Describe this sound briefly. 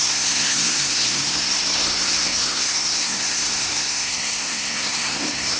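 Laser cutting machine running while it cuts foam board: a loud, steady hiss of air blowing through the cutting head's nozzle, with a faint whine from the head's drive motors rising and falling in pitch as the head moves.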